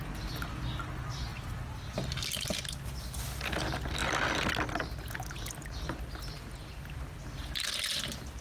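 Water sloshing and splashing as sea snails are rubbed and stirred by hand in a plastic basin of water and lifted out into a plastic colander. It comes in three splashy bursts, about two and a half seconds in, around four and a half seconds in, and the loudest near the end.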